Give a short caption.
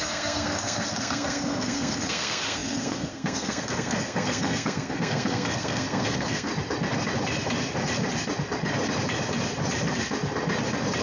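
Express passenger train passing close by at high speed behind a WAP-7 electric locomotive: a loud, steady rush of coach wheels on the rails with clickety-clack over the joints.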